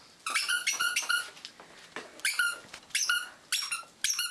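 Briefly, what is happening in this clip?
A squeaky toy ball being chewed by a Siberian husky puppy: it squeaks in quick runs, about six bursts of rapid squeaks, each at one steady pitch.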